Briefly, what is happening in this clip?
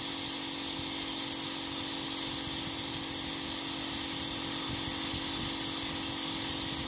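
High-speed dental handpiece (dentist's drill) running with a steady high whine as it cuts into the upper teeth, preparing them for porcelain crowns, over a steady low hum.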